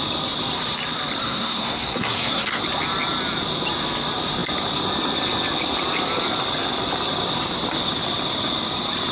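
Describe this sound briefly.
Steady, high-pitched trill of insects.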